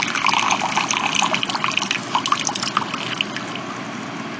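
Liquid poured in a thin stream into a small wooden cup, gurgling and splashing as it fills. It tapers off and stops about three and a half seconds in.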